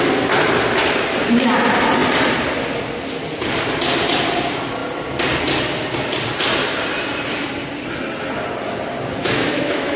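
Chalk writing on a blackboard: faint, scattered strokes and taps of the chalk against the board. A brief voice is heard about two seconds in.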